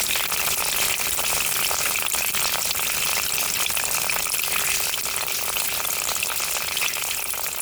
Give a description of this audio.
A constant rain is falling on La Rochelle this morning. Water is flowing out inside a gutter.